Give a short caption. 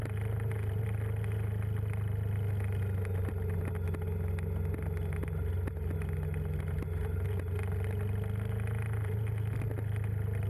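Yamaha Vmax 1700's V4 engine running steadily while riding, heard from a camera on the moving motorcycle, with wind rushing over the microphone.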